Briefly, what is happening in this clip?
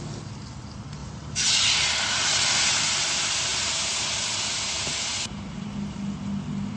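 Seaweed-wrapped tofu frying quietly in a pan of oil.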